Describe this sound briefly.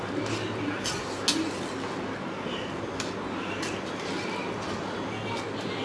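A long metal spoon stirring rice and coconut milk in an aluminium pressure cooker, giving scattered light clinks and scrapes against the pot over a steady hiss and low hum.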